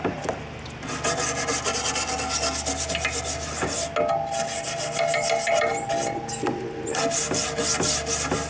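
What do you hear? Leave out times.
Wire brush scrubbing loosened rust off the steel rim of a Ford Model A spoke wheel that has soaked in citric acid solution, in rapid back-and-forth strokes.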